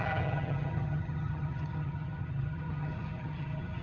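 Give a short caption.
Freight train's locomotive air horn sounding the grade-crossing signal in a chord of several tones: long, long, short, long.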